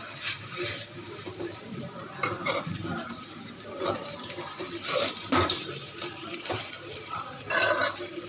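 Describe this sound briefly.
Slotted metal spoon scraping and clinking against a metal kadai at an irregular pace as cooked ragi vermicelli is tossed and mixed with onion and lemon; a few knocks stand out over the softer scraping.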